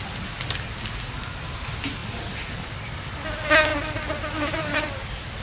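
A flying insect buzzes past for a second or so about halfway through, its wavering hum rising and falling, over a steady low rumble of wind and a few faint clicks.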